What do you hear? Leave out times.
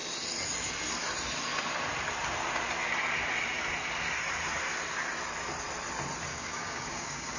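Small electric toy train running laps of an oval of plastic track: a steady motor whir with the wheels clicking and rattling over the track joints.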